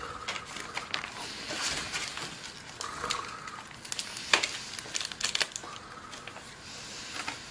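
Paper rustling with a run of sharp clicks and knocks, densest in the middle, as paper stick puppets are handled and swapped.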